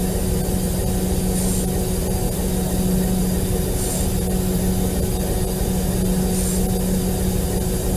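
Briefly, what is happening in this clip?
Alco RS8 diesel-electric locomotive's engine running steadily at idle, heard close up from the walkway beside its hood.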